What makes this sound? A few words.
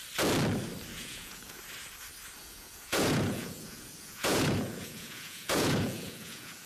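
rifle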